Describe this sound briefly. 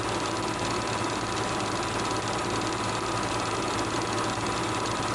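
Steady machine-like hum with hiss, unchanging throughout.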